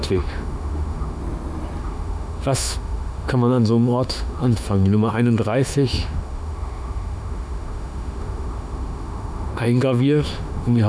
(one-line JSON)
{"title": "Berlin, Wedding, Prinzenallee", "date": "2011-03-27 16:50:00", "description": "Standing in front of some shops, describing them.", "latitude": "52.56", "longitude": "13.39", "altitude": "42", "timezone": "Europe/Berlin"}